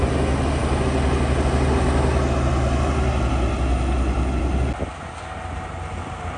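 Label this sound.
bulldozer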